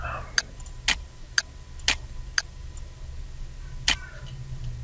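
Computer mouse clicking quietly while keyframes are set: six sharp clicks, five about half a second apart and a last one about four seconds in, over a faint low hum.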